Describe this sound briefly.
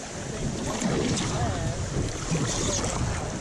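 Wind buffeting the microphone over river water splashing against a paddle board, with a few sharp knocks from the paddle and board.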